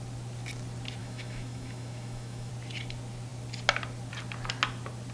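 Gold foil seal on a Nutella jar being picked at and peeled back from the glass rim: a few faint crinkles, then a quick cluster of sharp crackles about four seconds in.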